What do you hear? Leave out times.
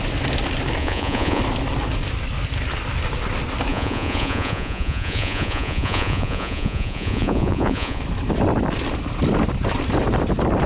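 Wind buffeting a helmet-mounted camera's microphone as a downhill mountain bike descends a dirt and gravel trail, with tyres on loose dirt and rapid, irregular clicks and knocks from the bike rattling over bumps.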